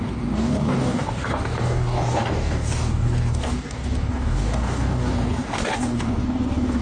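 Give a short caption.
Jeep Wrangler's 4.0-litre inline-six engine running at low revs while rock crawling, the revs rising and falling a few times. Occasional sharp knocks come through as the tyres work over the rocks.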